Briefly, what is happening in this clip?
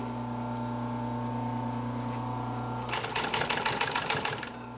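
Industrial sewing machine stitching.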